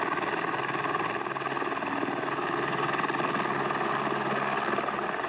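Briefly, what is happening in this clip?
Light helicopter flying past low overhead, its engine and rotor making a steady, loud drone.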